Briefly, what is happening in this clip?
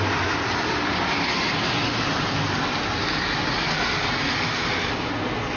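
Steady running noise of model trains on a miniature railway layout, heard over a constant background hiss.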